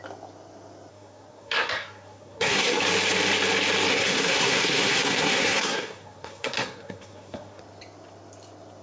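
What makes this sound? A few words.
food processor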